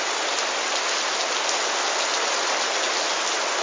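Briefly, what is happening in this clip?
Heavy rain falling steadily: an even hiss with a fine, dense patter of drops and little low rumble.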